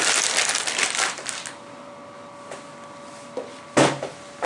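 Plastic wrapping crinkling as it is handled for the first second or two, then two sharp knocks about four seconds in.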